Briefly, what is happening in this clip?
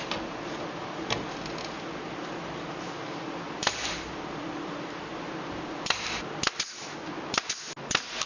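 Hand snips cutting wire mesh and metal flashing: an irregular run of sharp clicks and metallic clanks, with the sheet metal and mesh rattling as they are handled.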